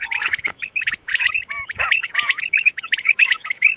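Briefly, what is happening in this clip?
Female common quail calls played as a hunting lure: many short chirping calls overlapping without a break, with a few sharp clicks.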